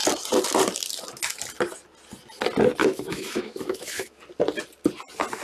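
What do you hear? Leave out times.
Clear plastic shrink-wrap being torn off sealed trading-card hobby boxes and crumpled in the hand: irregular crinkling and tearing.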